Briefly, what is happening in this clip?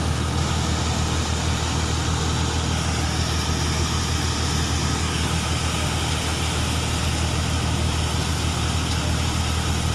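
Sonalika tokari thresher running steadily while it threshes chickpea plants, a loud mechanical drone with a thin high whine.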